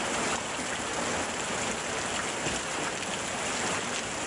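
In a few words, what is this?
thunderstorm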